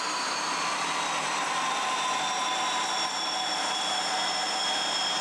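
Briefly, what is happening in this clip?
MiG-21 jet engine running at taxi power: a steady high whine over a loud rushing noise.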